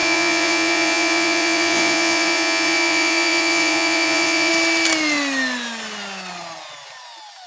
Sound effects > Objects / House appliances
mixer-speed-4
A kitchen mixer running at the speed 4. Recorded with Zoom H6 and SGH-6 Shotgun mic capsule.
mixer, motor, speed